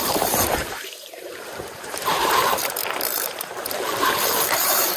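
Spinning reel working against a hooked king salmon: the handle cranked and the reel's mechanism clicking ratchet-like in uneven spells, with a short lull about a second in, over the rush of river current.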